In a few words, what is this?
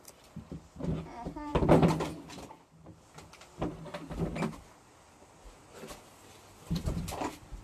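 handling noise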